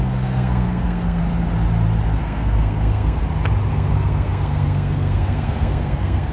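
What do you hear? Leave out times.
Road traffic under the footbridge.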